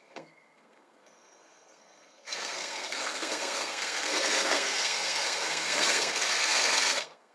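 Cordless drill running hard for about five seconds against a stuck self-tapping screw in a metal door hinge, starting about two and a half seconds in and getting a little louder before it stops, after a couple of light clicks of the bit on the screw.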